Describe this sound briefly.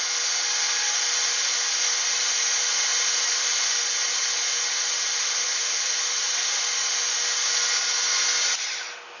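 Metal lathe running under a cut, a DNMG carbide insert turning down the outside diameter of a steel bushing.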